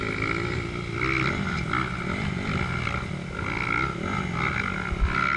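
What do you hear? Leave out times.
Dirt bike engines running, with one revving hard as it climbs a steep hill; its pitch rises and falls several times.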